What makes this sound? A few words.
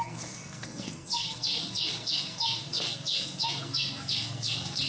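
animal call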